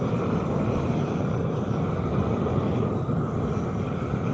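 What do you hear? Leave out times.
Steady, dense mechanical rumble of machinery running.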